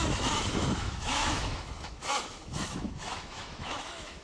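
Electric RC truck's brushless motor whining, its pitch rising and falling as it speeds up and slows, growing quieter near the end.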